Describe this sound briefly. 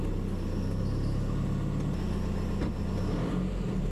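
VW Golf engine running steadily at a standstill.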